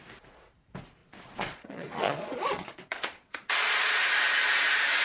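Clothes rustling and shuffling as they are pressed and folded into an open suitcase, in short irregular strokes. About three and a half seconds in, a loud steady hiss lasting nearly two seconds takes over, then cuts off.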